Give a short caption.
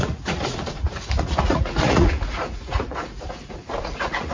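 Kittens scampering, pouncing and tumbling on a padded mat inside a fabric playpen: irregular pattering, scuffling and soft thumps, with a few louder thumps.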